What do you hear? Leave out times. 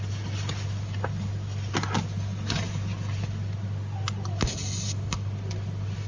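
Handling of a Zippo electric dual-plasma arc lighter insert: scattered light clicks and taps.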